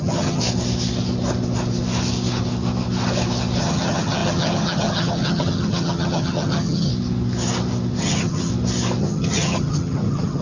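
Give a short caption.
Cloth and a bristle brush rubbing and buffing the black leather of a loafer: a soft, scratchy rubbing.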